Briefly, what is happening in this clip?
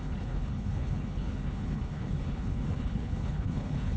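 Truck engine idling, a steady low rumble heard from inside the cab.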